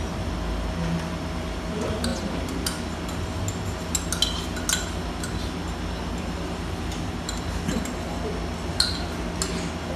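Metal spoon clinking and scraping against a small stainless steel cup while blueberries are spooned out into a blender jar. The clinks are short, sharp and scattered, a dozen or so, with a few louder ones near the end.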